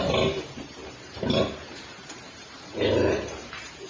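Sow grunting while farrowing: four short, low grunts, about one every second and a half.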